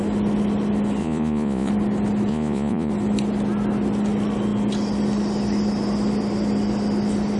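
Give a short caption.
A steady engine drone with a constant low hum that does not change in pitch or level, typical of a motor idling at a harbour. A few faint, short chirps sound over it.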